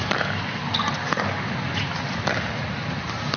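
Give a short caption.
Pickleball rally.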